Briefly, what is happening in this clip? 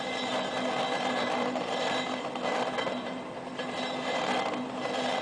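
Suzuki GS1000 motorcycle front wheel turning on a truing stand.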